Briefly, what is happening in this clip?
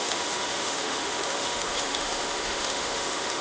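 Eggs frying in hot oil in a non-stick wok with onions and cherry tomatoes, a steady crackling sizzle, over a steady hum.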